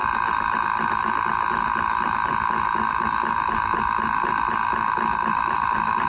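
Electric Eel Wheel Nano 2.0 e-spinner running steadily: a faint motor hum from the spinning flyer and bobbin, with a light tick about three times a second.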